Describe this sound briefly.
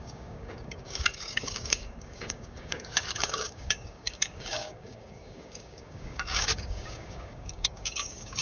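Irregular clinks, knocks and scrapes of a terracotta flowerpot against a stainless-steel bowl, with a metal blade scraping around the inside wall of the pot to loosen the root ball.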